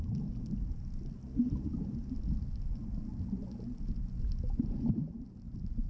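Muffled underwater rumble and water movement picked up by a submerged camera, with a couple of brief louder surges and a drop in level near the end.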